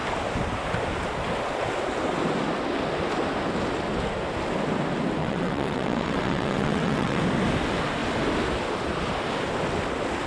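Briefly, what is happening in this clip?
Whitewater rushing steadily through a river rapid, with wind buffeting the microphone.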